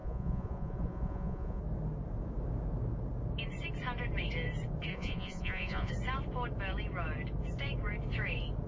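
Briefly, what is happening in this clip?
Steady road and engine noise of a car driving on a highway, heard from inside the car.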